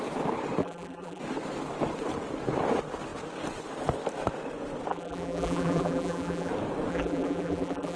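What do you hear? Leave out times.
Fat bike riding along a trail: continuous rolling and rattling noise with wind on the microphone, broken by frequent short knocks and clatters.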